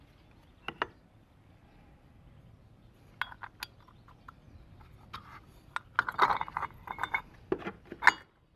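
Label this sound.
metal parts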